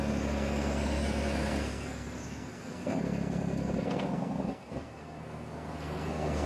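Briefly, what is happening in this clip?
International 9900i truck's diesel engine heard from inside the cab while driving. The engine note repeatedly drops and climbs again as the driver works through the gears.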